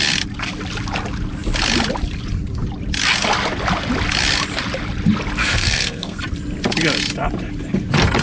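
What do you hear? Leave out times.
A boat's motor hums steadily.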